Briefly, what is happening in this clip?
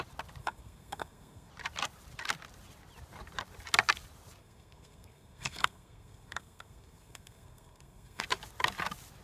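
Two fallow deer bucks fighting, their palmate antlers clashing and rattling together in irregular bouts of sharp clacks, with short lulls between bouts as they push and twist.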